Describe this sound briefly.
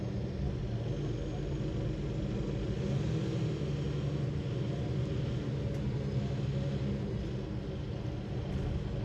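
Inside a 2009 Nova Bus city bus under way: the engine's steady low drone mixed with road rumble.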